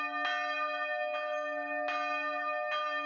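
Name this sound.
church bell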